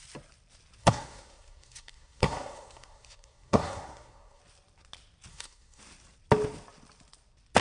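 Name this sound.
wood impacts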